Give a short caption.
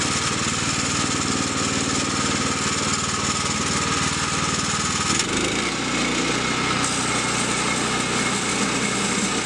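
Gasoline engine of a Woodland Mills HM122 portable bandsaw mill running steadily.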